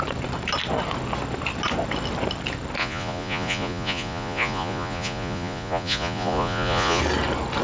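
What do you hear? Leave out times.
People chewing and biting stir-fried pork.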